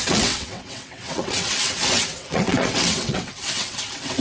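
Rummaging and handling noises close to the microphone: rustling and knocks, with a sharp bump just after the start and another cluster of knocks a little past halfway.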